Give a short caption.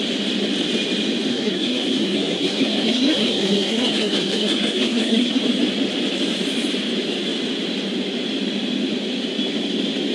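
Freight train's tank cars and covered hoppers rolling past on the rails: a steady rumble and rattle of steel wheels, with faint rapid clicking at times.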